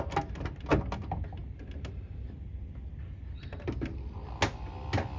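Scattered light clicks and knocks, then a few louder clicks near the end as the Dell desktop powers on and its CPU cooler fan starts up with a faint whine that rises slightly in pitch. No POST beeps.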